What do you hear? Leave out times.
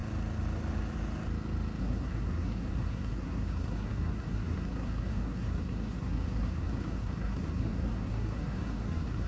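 Steady engine drone of demolition machinery: a high-reach demolition excavator working on a concrete tower block.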